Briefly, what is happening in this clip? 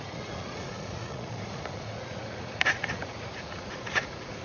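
Distant toy camera drone buzzing with a thin, mosquito-like whine.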